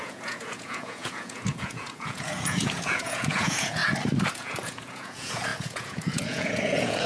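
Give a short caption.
A Shar-Pei/Mastiff mix and a Boston Terrier wrestling over a ball on concrete: many small clicks and scrapes of claws and bodies.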